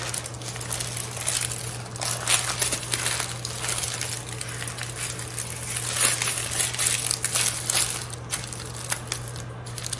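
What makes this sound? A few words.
parchment paper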